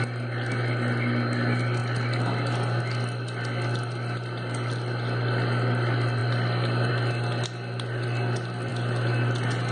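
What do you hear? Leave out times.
Small domestic electric meat grinder running steadily with a low hum while it grinds pork through a coarse plate.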